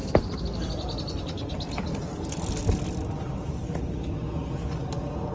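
Footsteps on a concrete walkway with handling noise from carried magnet-fishing gear, a bucket and a coil of rope, over a steady low rumble. A quick run of ticking clicks fills the first two seconds, with a sharp knock near the start and another about three seconds in.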